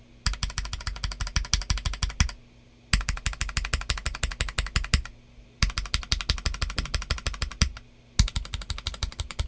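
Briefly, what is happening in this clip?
Feker JJK21 gasket-mount number pad with a PC plate, lubed Akko Sponge switches and MT3 Camillo keycaps, typed on in quick runs of keystrokes.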